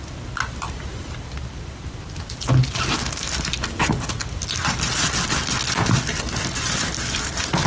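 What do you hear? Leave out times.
Soap-soaked sponge squeezed and kneaded in a sink of thick lather: wet squelches and crackling foam.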